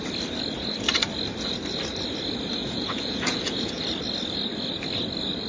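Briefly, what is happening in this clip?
Crickets trilling steadily at a high pitch in a night insect chorus, over a lower steady background chorus, with short sharp clicks now and then.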